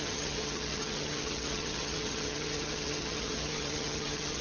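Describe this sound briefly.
Steady hiss with a low, steady electrical hum underneath: the noise floor of an old video recording, with no other sound.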